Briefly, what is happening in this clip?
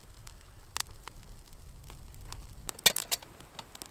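Small campfire of dry twigs and branches crackling, with irregular sharp snaps and pops throughout.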